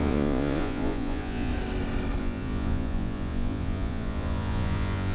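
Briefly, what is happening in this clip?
Adventure motorcycle engine pulling away.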